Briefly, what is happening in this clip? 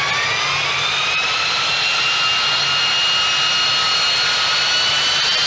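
Boeing 757 jet engines at high power as the airliner rolls along the runway: a loud roar with whine tones that slowly fall in pitch.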